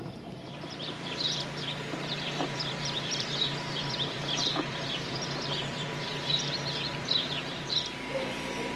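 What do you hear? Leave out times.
Small birds chirping, many quick high calls one after another.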